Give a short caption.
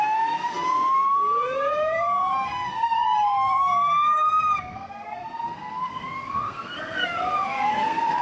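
First, an ambulance passing close, with a low rumble and a rush of road noise.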